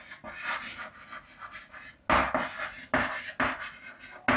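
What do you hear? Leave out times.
Handwriting.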